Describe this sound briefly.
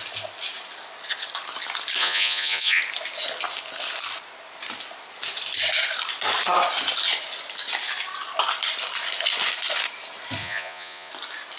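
Small Shiba Inu eating soft, ripe persimmon pieces: irregular wet chewing and smacking with many sharp clicks, along with its claws tapping on a wooden floor.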